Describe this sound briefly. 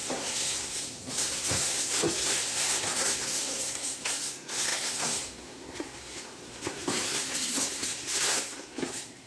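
Aluminium foil crinkling and crackling as it is pressed and folded over the rim of a disposable aluminium pan, in a run of short crackles.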